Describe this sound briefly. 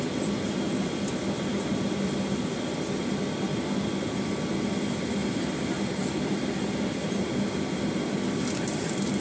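Steady cabin noise inside a Boeing 737-900ER taxiing at low speed: the CFM56 engines running at idle under a constant hiss of the air-conditioning, with a steady low hum.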